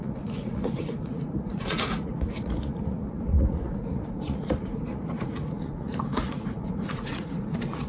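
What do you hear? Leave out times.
Plastic packaging and a plastic clear file being handled.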